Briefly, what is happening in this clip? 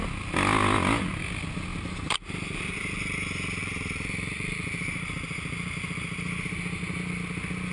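Dirt bike engine revving hard on a climb, its pitch rising and falling as the throttle works.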